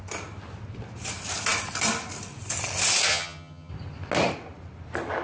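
Knocks, clicks and a short scrape as small tools are handled and set down on a wooden workbench, over a steady low hum.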